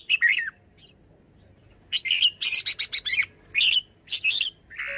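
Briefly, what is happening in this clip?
Caged red-whiskered bulbul singing and calling: rapid runs of short, sharp chirping notes repeated throughout, with a few lower, rougher calls in between.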